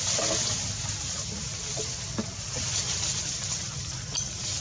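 Steady outdoor background noise like running or trickling water, with a single faint click about four and a half seconds in.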